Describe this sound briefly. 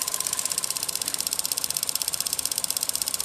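Holden Cruze 1.8-litre Ecotec four-cylinder engine idling steadily, heard from just above the open engine bay.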